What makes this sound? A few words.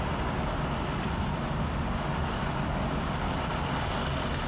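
engine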